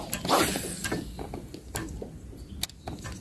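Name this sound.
fishing gear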